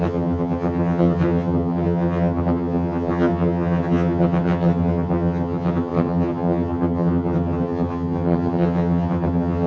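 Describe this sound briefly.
Wind buffeting the microphone: a steady, loud rushing noise that does not let up.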